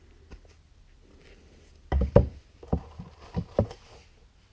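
Wooden workpieces knocking against wood as they are handled and set down: a quick cluster of loud knocks about two seconds in, then three more single knocks over the next two seconds.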